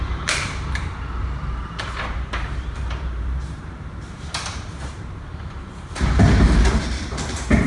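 Sheets of paper rustling and flicking as pages are turned. About five and a half seconds in comes a louder clatter as a desk telephone handset is lifted, and a sharp knock follows near the end.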